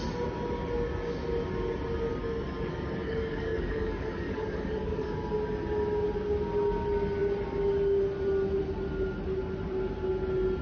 Sound of a Turkish metro. Includes door opening and closing, metro rattle, some passengers, and stop annoncements in Turkish.